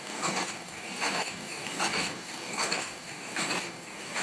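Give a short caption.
MB-12/22 paper cup forming machine running at production speed.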